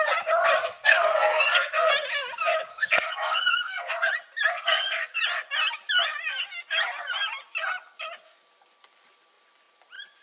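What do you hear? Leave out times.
Beagles baying on a rabbit's trail, many rapid, overlapping yelps and bays: the hounds giving voice on the track.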